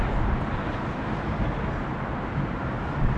Church Ln, Belfast, UK - Church Lane
Recording in front of two bars which are now closed (Bullitt and Bootleggers), quiet movement from a passerby, chatter, bicycles, and a little bit of wind. This is five days after the new Lockdown 2 in Belfast started.
County Antrim, Northern Ireland, United Kingdom, 21 October 2020